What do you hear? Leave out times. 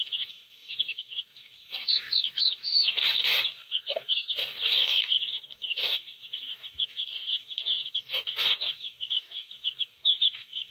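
Silkie chicks peeping nonstop in a dense, high-pitched chorus, with a hen's lower clucks now and then. Scattered short rustles and clicks come from the birds pecking and scratching in dry litter.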